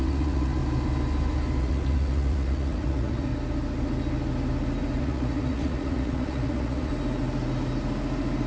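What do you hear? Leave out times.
Scania R truck's diesel engine idling steadily, a continuous low hum.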